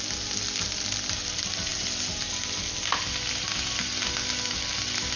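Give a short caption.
Soybean sprouts and sliced pork belly sizzling in hot oil in a frying pan.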